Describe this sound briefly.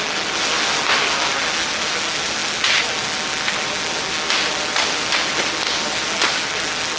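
Large bonfire of a burning wooden king boat and its pile of paper offerings: a steady rushing crackle with sharp pops now and then.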